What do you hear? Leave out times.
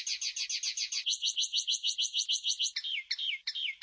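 Common linnet singing.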